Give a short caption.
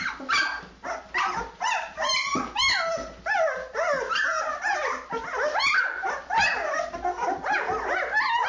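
A litter of 16-day-old puppies making many small, high, overlapping cries and squeaks, thick throughout. At this age they are just beginning to find their voices.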